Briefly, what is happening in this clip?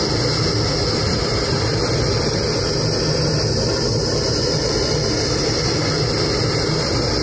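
Butane micro torch flame hissing steadily as it heats a coil of 18 gauge copper wire to anneal it.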